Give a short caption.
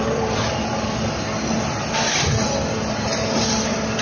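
Engine of a rail-mounted maintenance-of-way tie machine running steadily as it moves slowly along the track.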